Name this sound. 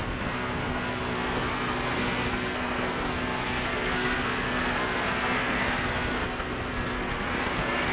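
jet ski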